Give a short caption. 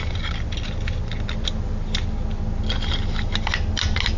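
Airstream KT door lock mechanism being worked by hand: scattered metal clicks and clacks from the latch bolt, lever and spring, with the keys in the lock jingling.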